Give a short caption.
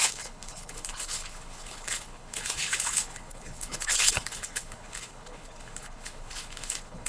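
Foil and plastic card wrapping crinkling and tearing as it is pulled open by nitrile-gloved hands: scattered short crackles, a few of them louder.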